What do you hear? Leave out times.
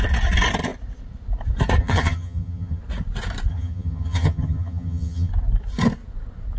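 Scattered scrapes and clinks of a long-handled hand tool working rock and gravel.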